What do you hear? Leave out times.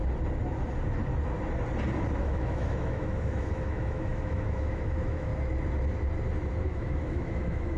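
MTR M-Train electric multiple unit running through a tunnel and pulling into a station, heard from inside the car: a loud rumble of wheels and running gear with a steady whine from the traction equipment.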